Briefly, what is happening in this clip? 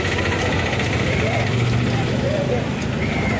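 A knife scraping scales off a large black trevally on a wooden block, among the steady noise of a busy market: voices in the background and an engine running.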